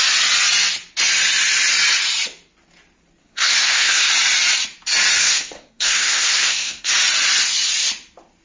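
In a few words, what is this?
steam cleaner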